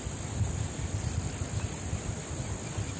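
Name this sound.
insects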